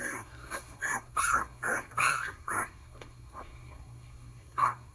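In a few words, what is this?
puppy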